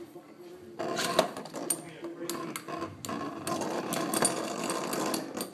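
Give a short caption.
Flame Byxis and Basalt Horogium metal Beyblade spinning tops battling in a plastic stadium.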